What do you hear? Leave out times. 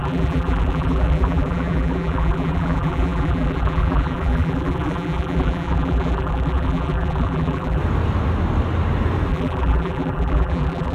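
Steady road-traffic rumble from nearby bridge traffic.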